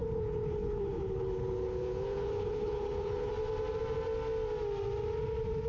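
Brushless motors of a 7-inch FPV quadcopter (Emax Eco II 2806.5 motors on HQ 7x3.5x3 tri-blade props) spinning in flight: a loud, steady buzzing whine of several close tones whose pitch rises and dips a little as the throttle changes, over a low rushing noise.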